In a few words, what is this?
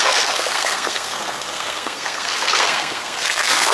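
waves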